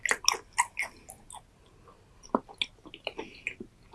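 Close-miked chewing of raw beef liver: wet mouth clicks and smacks, a thick run in the first second and a half and another cluster later on.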